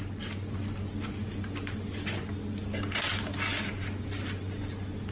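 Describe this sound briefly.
Scissors cutting through a thin plastic peel-and-stick tile sheet: scattered small snips and crinkles of the sheet.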